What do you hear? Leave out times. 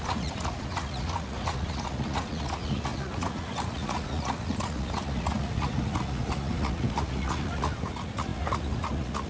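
A carriage horse's hooves clip-clopping in a steady rhythm on paved ground as it pulls an open carriage.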